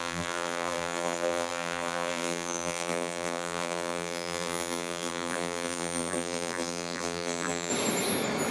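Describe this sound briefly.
Small jet turbines of a JB10 personal jetpack running loud and steady as it flies past and hovers down to land.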